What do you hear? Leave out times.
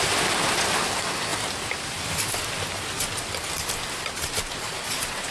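A Schrade SCHF42D fixed-blade knife carving spalted wood in short strokes, small sharp clicks and scrapes of the blade taking shavings, over a steady hiss of wind and rain.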